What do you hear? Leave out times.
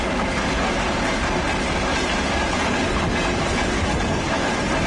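Freight train hauled by an ER20CF diesel locomotive rolling steadily past, its wagon wheels clacking over the rail joints.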